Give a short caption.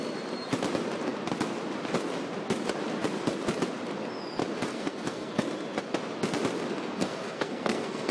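Fireworks and firecrackers going off in a dense, continuous crackle of bangs that grows thicker as it goes.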